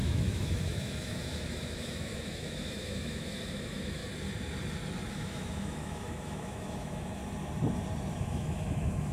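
A boat's engine running steadily, a low rumble with faint whine above it, with wind buffeting the microphone that swells near the end.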